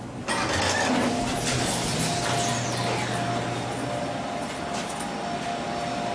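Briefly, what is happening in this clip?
Schindler elevator cab running with a low hum.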